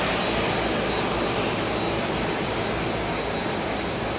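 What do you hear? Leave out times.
Steady rushing jet noise from a Boeing 737-700's CFM56 engines at taxi idle, holding an even level throughout.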